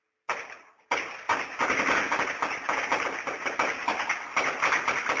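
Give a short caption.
Heavy automatic gunfire: a few short bursts.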